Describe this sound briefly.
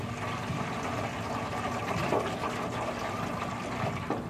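Water running from a garden hose into a plastic tub, a steady rush as the tub fills.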